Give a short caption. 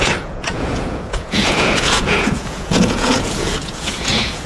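Clunks, knocks and rustles as an electric pressure cooker and its cord are handled and set down on a wooden picnic table, with a few heavier thumps, over a steady low rumble of wind on the microphone.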